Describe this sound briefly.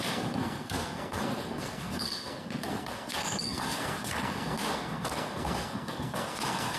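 Gloved punches landing on focus mitts and pads in a boxing gym: a long run of quick dull smacks, with voices talking underneath.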